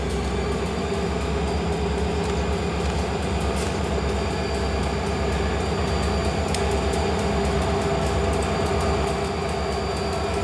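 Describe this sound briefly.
New England Central diesel freight locomotive passing close by at slow speed, its engine rumbling steadily, with thin high-pitched squealing tones from the train running over it throughout.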